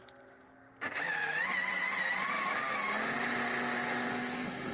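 Cordless power screwdriver running for about four seconds as it backs a screw out of the trailer's panel. It gives a steady motor whine that starts about a second in, rises a little in pitch partway through, and stops near the end.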